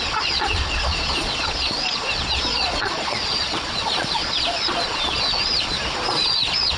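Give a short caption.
Chickens clucking and calling.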